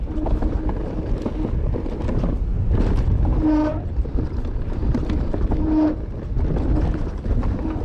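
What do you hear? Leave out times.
Mountain bike riding fast down loose, rocky singletrack: wind rushing over the microphone, with tyres crunching and the bike clattering over rock.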